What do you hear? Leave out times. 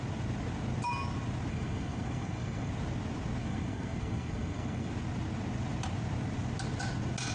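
Hammer striking a chisel and vise-grip pliers set in a truck's front wheel hub to drive out the wheel bearing cup.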